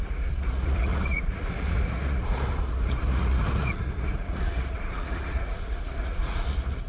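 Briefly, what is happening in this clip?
Wind buffeting the microphone, with the rush and splash of choppy sea water around a stand-up paddleboard riding waves.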